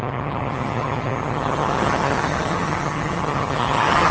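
Road traffic noise from a vehicle passing on the street: a steady rush of tyres and engine that grows louder and peaks about three and a half seconds in, then begins to fade.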